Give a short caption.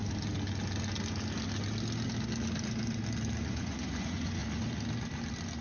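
Truck engines running and driving slowly on a dirt track: a steady low engine drone whose pitch drifts up and down.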